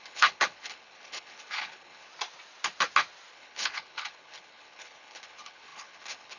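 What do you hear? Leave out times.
A dozen or so sharp metal clicks and light knocks in small clusters.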